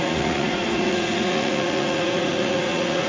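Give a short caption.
iRobot Roomba i3 robot vacuum running on a hard wooden floor.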